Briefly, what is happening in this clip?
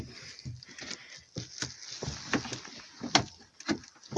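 Irregular knocks, clunks and clicks of hands working at a car's rear door that is frozen shut.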